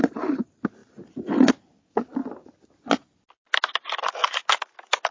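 Handling clicks and knocks of a plastic toy wheel and metal axle rod as the rear wheel of a ride-on toy motorbike is fitted. A few scattered knocks give way about three seconds in to a quick run of clicks and rattles.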